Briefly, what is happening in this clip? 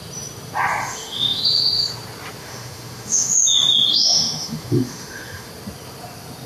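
Several short, high-pitched chirping calls over a faint background hum.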